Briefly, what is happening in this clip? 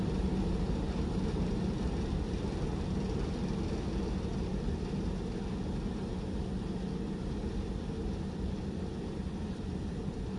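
Fiat tractor's diesel engine driving a tractor-powered thresher.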